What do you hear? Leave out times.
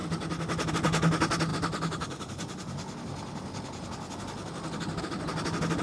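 Steam traction engine driving along, heard from close behind as it is followed.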